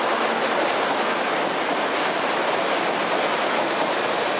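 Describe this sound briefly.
Osaka Midosuji Line subway train rolling along the station platform, its wheels and running gear making a steady, even noise.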